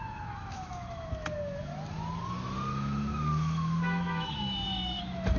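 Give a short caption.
Fire engine siren wailing.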